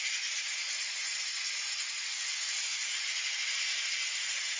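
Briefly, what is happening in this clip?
Sliced okra and diced vegetables frying in oil in an aluminium saucepan, a steady sizzle, with the low knocks of stirring against the pan.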